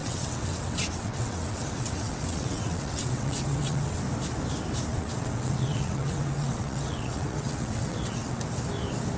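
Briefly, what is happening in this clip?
Hand scrubber rubbing over the wet, concrete-crusted painted steel at the back of a ready-mix truck in repeated uneven scrubbing strokes. The remover is being worked into the dried concrete film to loosen it.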